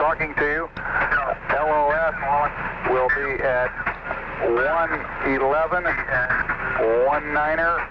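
Man's voice over a narrow-band radio link, talking in short phrases throughout: Apollo air-to-ground radio transmission, thin and hard to make out.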